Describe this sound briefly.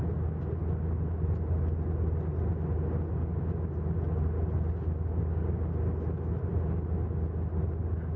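A deep, steady drone inside an Airbus A320's cabin in the climb: the IAE V2500 turbofan alongside running at climb thrust, mixed with the rush of air over the fuselage. No change in pitch or level.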